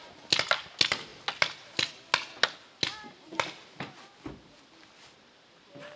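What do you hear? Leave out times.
Paintball markers firing.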